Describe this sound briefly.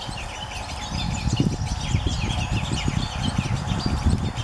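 Common crossbills calling: many short, quick chirps overlapping, over a low rumble.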